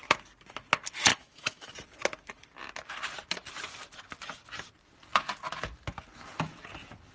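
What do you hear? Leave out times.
Cardboard box and paper instruction leaflet handled and unfolded.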